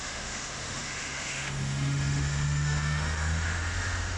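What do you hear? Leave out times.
Car tyres hissing on a wet road amid steady rain.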